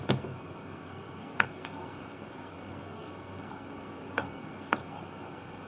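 A few light knocks and clicks as a plastic cutting board is set down on the counter beside the stove: two close together at the start, then single sharp ticks about one and a half seconds in and twice more near the end, over a faint steady hum.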